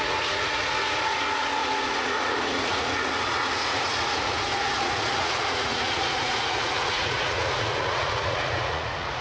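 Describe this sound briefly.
Airbus A350-941's Rolls-Royce Trent XWB jet engines at take-off thrust as the airliner rolls past on its take-off run: loud jet noise with a whining tone.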